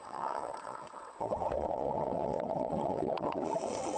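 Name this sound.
diver bubbles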